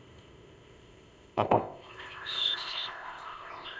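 A thick smoothie is slurped through a straw. After a quiet first second and a half there is a sudden start, then a run of wavering, squeaky gurgling slurps.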